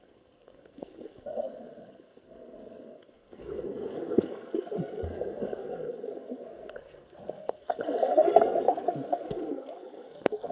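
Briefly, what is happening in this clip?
Muffled water sloshing and gurgling heard underwater, swelling and fading several times.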